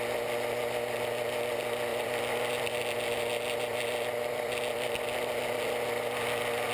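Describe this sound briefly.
Chinese 66/80cc two-stroke bicycle kit engine running under way.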